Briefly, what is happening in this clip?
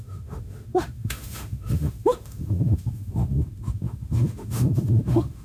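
A man breathing hard, heard close, with scattered knocks and clicks as he moves over roots and wood in mangrove mud.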